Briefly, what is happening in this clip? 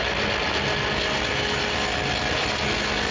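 Live rock band and crowd at a loud concert, recorded on an overloaded handheld camera microphone: a dense, distorted, unbroken wall of sustained guitar chords and cymbals, with a few held notes running through it.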